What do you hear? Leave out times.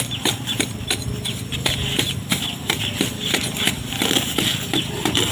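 Machete blade striking and digging into dry soil and sticks.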